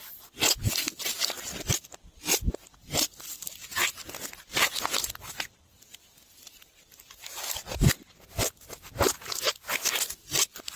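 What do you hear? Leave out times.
Glossy slime being squished, folded and stretched by hand, giving a string of irregular wet clicks and pops.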